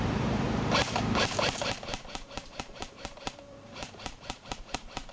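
Airsoft rifle fired in quick semi-automatic shots, sharp cracks about four a second in two strings with a brief pause between, the first few shots loudest.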